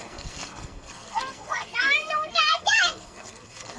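A young child's high-pitched voice calling out in several short wavering cries, starting about one and a half seconds in and ending near three seconds, over low street background noise.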